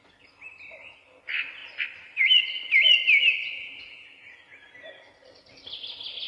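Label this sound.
bird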